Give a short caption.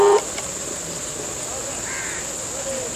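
Steady high-pitched insect drone throughout.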